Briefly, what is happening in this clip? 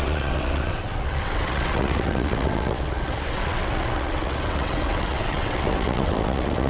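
Honda XR190L motorcycle's single-cylinder engine running steadily under way, with the rumble of the ride.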